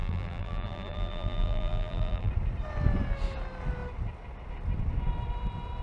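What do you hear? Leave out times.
Electric motorcycle's motor and drivetrain whining as it rides.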